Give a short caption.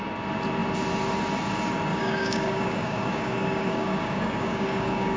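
Clay-forming machine for rolling ceramic hookah bowls running with a steady motor hum.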